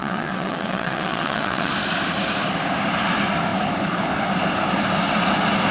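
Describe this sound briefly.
Steam locomotive hauling a freight train, its exhaust growing steadily louder as it approaches and passes.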